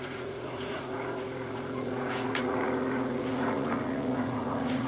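A single sharp slap about two and a half seconds in, a climber's hand striking a granite hold, over a steady low drone like a distant engine.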